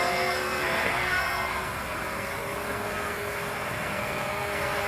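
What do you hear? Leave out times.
Blade 450 X electric RC helicopter in flight: its brushless motor and spinning main rotor give a whine of several tones that slowly bend up and down in pitch.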